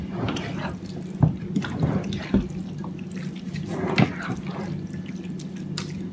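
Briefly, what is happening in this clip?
Wet squelching and scraping of hands kneading a raw osbane stuffing of chopped meat, chickpeas and herbs in a bowl, in irregular strokes. A steady low hum runs underneath.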